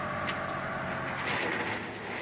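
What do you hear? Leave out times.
Light dump truck's engine running steadily with a held whine as the hydraulic tipper raises the bed.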